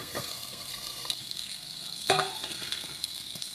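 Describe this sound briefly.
Spice-coated okra sizzling in oil on a flat iron tawa, a steady frying hiss.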